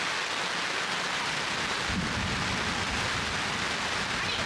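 Steady, loud rain falling, with a low rumble coming in about one and a half seconds in.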